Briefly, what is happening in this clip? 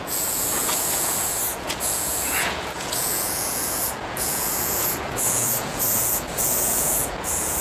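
Aerosol spray-paint can hissing in long strokes, broken by many short pauses, with the replacement nozzle now spraying cleanly. A steady low rumble runs underneath.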